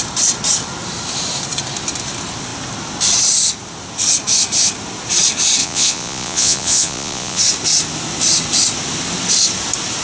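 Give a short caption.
Aerosol penetrating lubricant sprayed through a straw nozzle in many short hissing squirts.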